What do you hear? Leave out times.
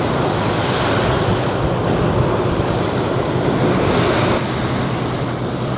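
Wind rushing on the microphone over washing water, with a low steady hum underneath.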